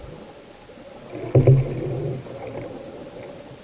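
A sharp knock heard underwater about one and a half seconds in, ringing on with a low hum for under a second, over muffled underwater water noise.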